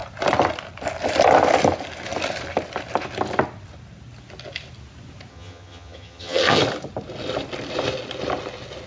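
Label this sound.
rustling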